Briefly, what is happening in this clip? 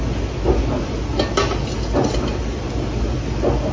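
Sharp metal-and-glass clinks of a steel ladle and a meat-grinder hopper tray used as a funnel on a glass jar, while raspberry jam is ladled into the jar. A handful of separate clinks.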